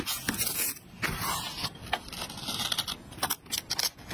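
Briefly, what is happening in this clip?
Close-up paper and plastic handling: grid pages of a loose-leaf notebook being flipped, and packaged sticker sets and a plastic ruler handled.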